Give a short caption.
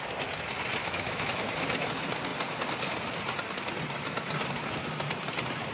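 Miniature-railway steam locomotive, a scale 'Merchant Navy'-class Pacific, passing close by with a train of passenger carriages.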